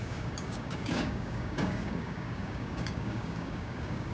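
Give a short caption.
Wok cooking on a gas range: a steady rush of burner and boiling water, food sizzling as it is stir-fried, and frequent sharp clacks of metal utensils against the wok.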